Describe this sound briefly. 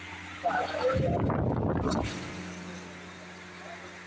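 Air from a running pedestal fan buffeting the phone's microphone.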